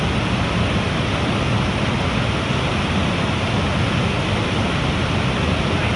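Steady rushing of water pouring over a small cascade into a pool on Havasu Creek, an even hiss with no breaks.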